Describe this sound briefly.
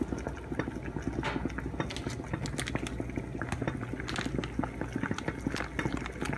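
Water boiling hard in a saucepan, with a glass measuring cup standing in it clicking and rattling against the pot in many small, irregular taps while a plastic spoon stirs the melted wax mixture inside the cup.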